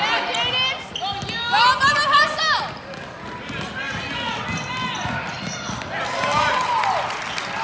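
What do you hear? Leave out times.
A basketball being dribbled and bouncing on a hardwood gym floor during a youth game, with voices from players and the sideline ringing through the large gym.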